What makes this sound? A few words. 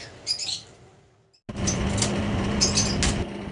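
arc welder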